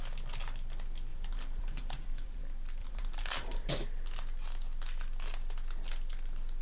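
A foil-wrapped Topps Tier One baseball card pack crinkling in gloved hands and being torn open at its crimped seal. Irregular crackles run throughout, with two louder rips about three seconds in.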